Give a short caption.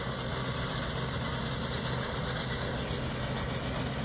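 Axial-Flow rotary combine harvesting soybeans: the diesel engine and threshing machinery run at a steady working drone.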